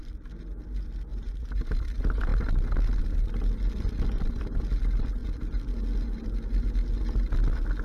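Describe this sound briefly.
Wind buffeting the microphone of a camera on a moving mountain bike: a steady, heavy low rumble mixed with the noise of tyres rolling over a dirt trail.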